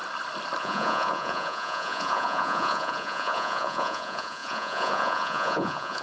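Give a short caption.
Canoe polo kayak being paddled hard: double-bladed paddle blades striking and splashing the water, heard as irregular knocks over a steady rush of water along the hull.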